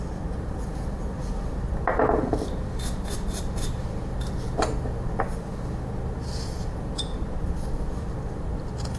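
A carving knife slicing small chips off a jelutong wood figure, a series of short, crisp cuts over a low steady hum. The loudest cut comes about one and a half seconds in, and two smaller ones follow about four and a half seconds in.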